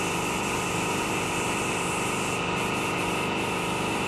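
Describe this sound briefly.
Gravity-feed air spray gun hissing steadily as it sprays epoxy primer, the hiss stopping briefly a few times, over the steady drone of a running machine.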